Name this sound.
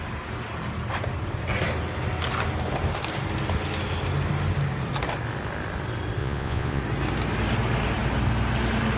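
motor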